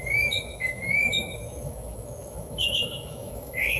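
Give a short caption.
A bird calling.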